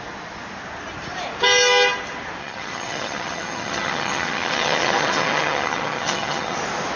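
A two-tone car horn gives one short honk about one and a half seconds in. Street traffic noise grows louder through the second half.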